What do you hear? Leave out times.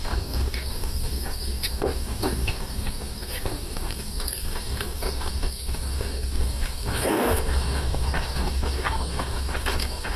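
A person eating noodles with chopsticks: wet slurping and chewing, with chopsticks clicking against the bowl. A few louder slurps break through.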